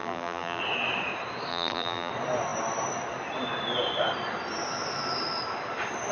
224台灣新北市瑞芳區大埔路錢龍新城 - Taiwan Whistling Thrush
Place:
Ruifang, a place surrounded by natural environment.
Recording:
Taiwan Whistling Thrush's sound mainly.
Situation:
Early at morning, before sunrise.
Techniques:
Realme narzo 50A